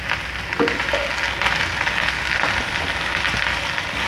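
Sliced shallots, garlic and onion frying in hot oil in a nonstick pan, stirred with a spatula: a light, steady sizzle with many scattered small crackles.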